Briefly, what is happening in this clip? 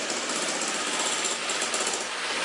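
Makita HM1812 electric demolition hammer breaking up a rock floor with its chisel.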